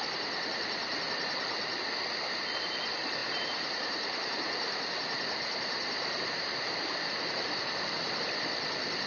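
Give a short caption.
Steady insect chorus: a fast, even pulsing over two held high tones.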